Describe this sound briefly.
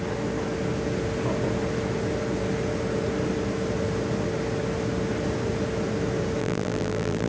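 Steady mechanical whir with a constant mid-pitched hum from the running laser-cutting rig's cooling and air equipment while the laser cuts through cardboard.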